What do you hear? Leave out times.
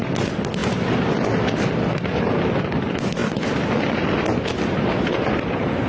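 Fireworks display going off in a continuous run of overlapping bangs and crackles, with no pause between them.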